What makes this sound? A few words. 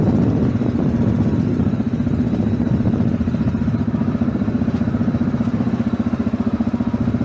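ATV engine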